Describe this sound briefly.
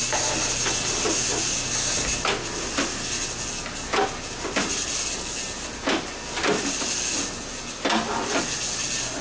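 Handheld degaussing coil humming low and steadily from the mains current, as it is waved close to a CRT television to demagnetise the screen and clear its colour discolouration.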